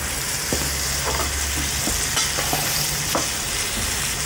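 Potato strips and diced bacon frying in a skillet, a steady sizzle, with a few light clicks as the pan is stirred, the sharpest about halfway through.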